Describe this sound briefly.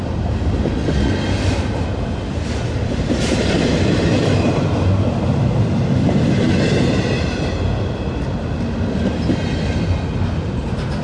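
Freight train of double-stack container cars rolling past close by: a steady rumble of steel wheels on the rails.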